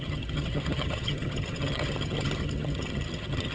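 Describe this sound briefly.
Mountain bike descending a rough dirt singletrack, heard from a helmet-mounted GoPro: a steady low rumble of tyres on dirt mixed with wind on the microphone, with scattered sharp clicks and knocks from the bike and trail.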